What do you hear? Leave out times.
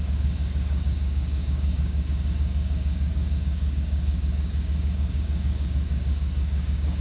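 Engine running steadily: a low, even rumble that holds at one pitch.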